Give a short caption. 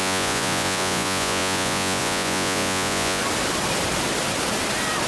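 Steady, even hiss of outdoor background noise, with a few faint, brief distant shouts now and then.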